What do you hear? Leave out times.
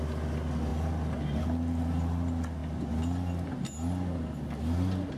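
Jeep Cherokee XJ engine pulling under load up a rocky climb.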